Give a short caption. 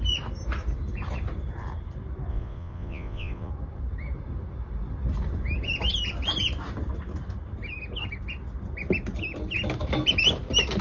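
Ducklings peeping.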